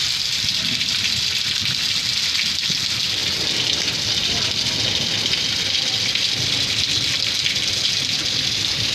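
Rain falling steadily: an even, unbroken hiss of drops on surfaces.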